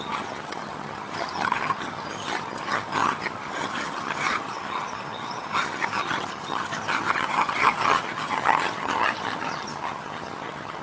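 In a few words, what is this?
dogs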